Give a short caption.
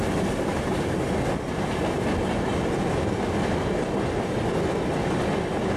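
Freight train of hopper wagons rolling past steadily, its wheels running on the rails without a break.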